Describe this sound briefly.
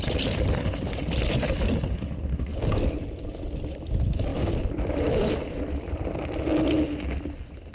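Mountain bike passing close over a dirt and leaf-covered trail: tyres on dirt and leaves, with the bike clattering and rattling over bumps.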